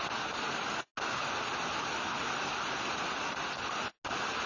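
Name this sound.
background noise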